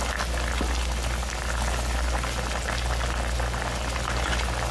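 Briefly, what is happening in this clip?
A pot of vegetable and pork broth boiling, with bubbling and many small pops over a steady low hum. A few light clicks come in here and there.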